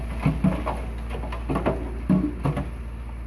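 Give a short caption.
Dump truck engine running steadily as the bed tips up.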